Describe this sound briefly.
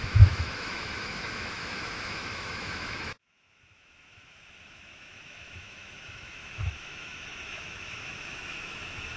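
Steady rush of whitewater rapids heard close up.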